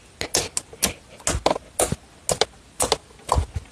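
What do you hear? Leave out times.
White slime being pressed, poked and folded by hand.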